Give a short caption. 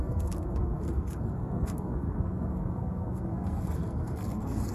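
Steady low outdoor background rumble with a faint hum, of the kind distant traffic makes.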